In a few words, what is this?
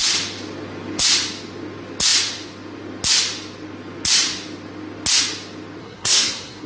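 laser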